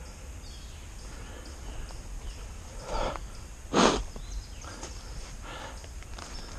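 A hiker scrambling up a steep, wet rock slope: scattered footsteps and scuffs on rock and forest floor, mixed with hard breathing. The loudest sound is one sharp burst about halfway through.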